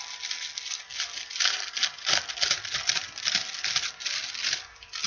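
Tissue paper being unwrapped by hand, crinkling and rustling in quick irregular crackles.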